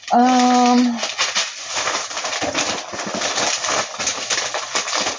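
Rustling and small knocks of packaged food and cans being rummaged through and moved about in a bucket. About half a second in comes one short, steady, hum-like call.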